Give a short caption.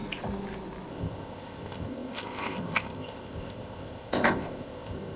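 Freshly boiled water poured through a plastic canning funnel into a pint jar of raw-packed corn kernels, giving wet pouring sounds with a few sharp clicks.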